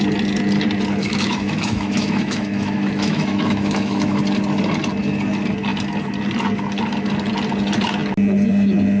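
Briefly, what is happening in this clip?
MasterPro multifunction cooking robot running its cooking program: the motor hums steadily while stirring on speed 1 and heating to 120 °C, with scattered light clicks.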